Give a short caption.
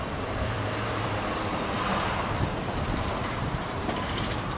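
Street traffic.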